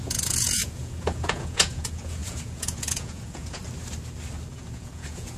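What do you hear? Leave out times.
Hand ratchet clicking in short spells, with several sharp metallic clicks, as a torqued cylinder-head bolt is turned a half turn loose as part of the head-bolt tightening sequence.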